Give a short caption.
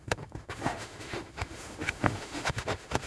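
Irregular light rustles and taps of tarp fabric being handled while a Tenacious Tape repair patch is pressed and smoothed over a rip.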